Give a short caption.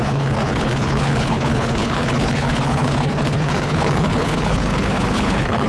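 Stock car engine running hard under racing load, heard loud from inside the car, its note rising and falling several times, with the other cars' engines close around it.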